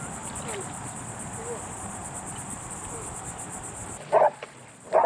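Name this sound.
dog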